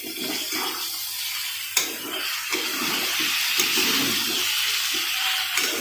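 Chopped vegetables frying in hot oil in a kadai, a steady sizzle, while a spatula stirs and turns them against the pan, with a couple of sharp clicks.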